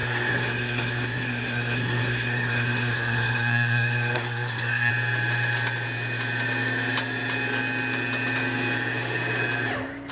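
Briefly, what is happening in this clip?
A flatbed tow truck's PTO-driven hydraulic winch runs with a steady whine over the truck's engine as it pulls a pickup up the bed.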